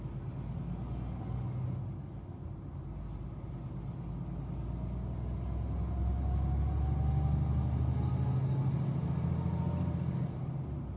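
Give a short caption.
DAF XF 106's PACCAR MX-13 straight-six diesel pulling under load, its revs climbing.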